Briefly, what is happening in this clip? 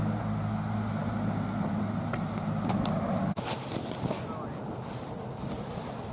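An engine hums at a steady pitch.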